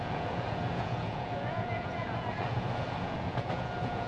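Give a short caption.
An Indian Railways express coach running along the track, heard from its open doorway.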